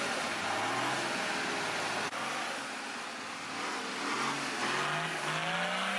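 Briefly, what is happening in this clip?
Off-road 4x4 engines revving hard, the pitch rising and falling again and again, as the vehicles churn through thick clay mud with the wheels spinning for grip.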